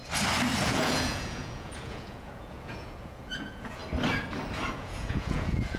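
Freight-wagon coupling work at the joint between a tank wagon and a container flatcar: a loud burst of hissing and squeal lasting about a second near the start, then shorter bursts about four seconds in and again near the end, over a low rumble.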